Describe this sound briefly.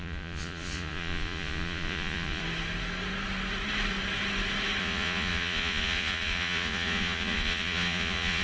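Snowmobile engine running under way.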